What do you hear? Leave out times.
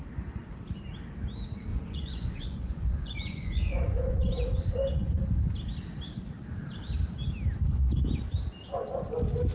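Morning outdoor ambience of small birds chirping.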